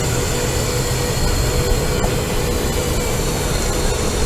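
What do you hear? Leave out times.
FPV quadcopter's motors and propellers whining steadily as it flies slowly near the ground, one constant pitch over a low rumbling hiss.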